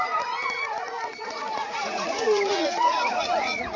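A crowd of many people shouting and calling out at once, their voices overlapping with no break.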